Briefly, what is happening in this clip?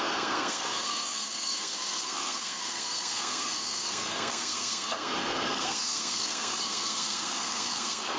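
Rotary power tool spinning a foam-backed sanding disc against the finned cast-aluminium cylinder of an air compressor. Its motor whine sags in pitch and recovers as the part is pressed on and eased off.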